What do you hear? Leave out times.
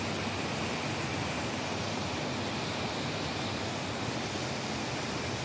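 Heavy rain falling, a steady, even hiss of downpour.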